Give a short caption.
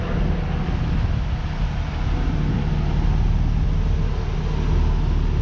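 A vehicle engine running steadily, with a constant low hum under a dense rumble.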